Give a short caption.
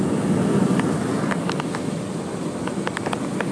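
Automatic tunnel car wash heard from inside the car: its spinning cloth brushes and wash machinery work over the body as a steady rushing, with scattered slaps and ticks against the glass and panels.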